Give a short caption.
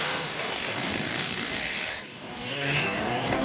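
Classic off-road motorcycle engines racing on a dirt track, revving up and dropping back again and again as the riders work the throttle.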